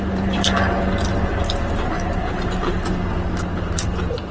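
Close-up eating sounds: chewing of fried chicken and rice with scattered soft mouth clicks, over a steady low hum that stops near the end.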